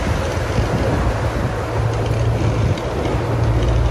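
Wind and sea water rushing past a sailing catamaran's hulls in choppy waves, with wind buffeting the microphone. A low rumble grows stronger about three and a half seconds in.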